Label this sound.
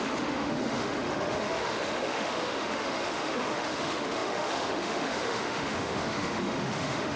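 freight train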